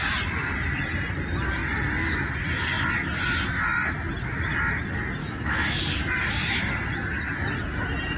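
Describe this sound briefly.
Dawn chorus of many birds calling at once, short calls overlapping throughout, over a low steady rumble.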